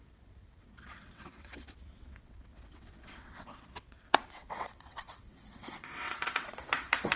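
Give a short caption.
Small cardboard boxes being handled by hand.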